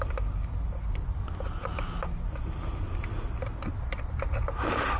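Light, scattered clicks and taps of plastic and metal parts as an ignition coil is worked down onto a spark plug, over a low steady hum, with a short louder rustle near the end.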